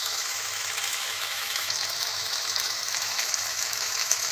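Chopped okra and tomato frying in oil in an uncovered non-stick kadhai, with a steady sizzle. From about two seconds in, a wooden spatula stirs and scrapes in the pan, adding light clicks.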